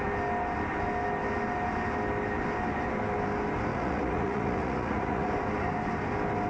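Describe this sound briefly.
Running sound inside motor car Mo 2813 of a Kintetsu 2800 series electric train: a steady whine from the traction motors and gears over the rumble of wheels on rail, holding at an even speed.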